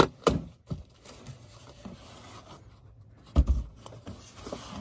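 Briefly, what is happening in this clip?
Packing tape being pulled off the roll and pressed onto a cardboard box.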